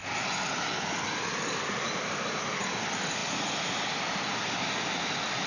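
Stream water rushing over rocks and spilling across a low concrete causeway: a steady, unbroken rushing.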